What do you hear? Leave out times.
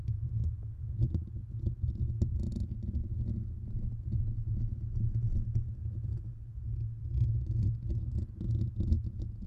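Bare fingertips tapping rapidly on a microphone's metal mesh grille, picked up right at the capsule as a dense, muffled low patter.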